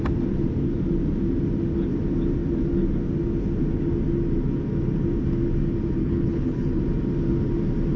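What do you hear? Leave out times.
Steady rumble of a Boeing 787-9 heard from inside the passenger cabin.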